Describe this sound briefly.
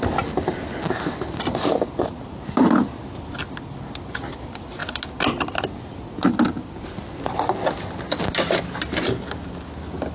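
Scattered light clicks and taps of hands working at a car's brake master cylinder reservoir, handling its cap, a plastic suction hose and a fluid-extractor bottle while the brake fluid is drained.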